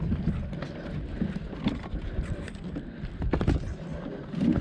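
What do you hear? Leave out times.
Fishing rods and a spinning reel being handled in PVC rod holders: irregular knocks, clicks and rattles.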